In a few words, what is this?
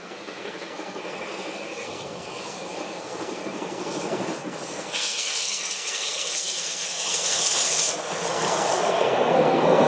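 steam train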